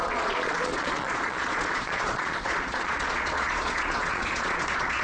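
A small audience clapping and applauding steadily.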